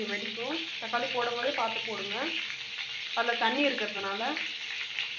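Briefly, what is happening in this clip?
Whole tomatoes frying in hot oil in a pan, a steady sizzle throughout.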